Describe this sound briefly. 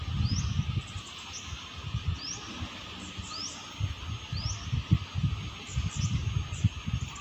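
Small birds chirping: many short, rising chirps, sometimes in quick runs.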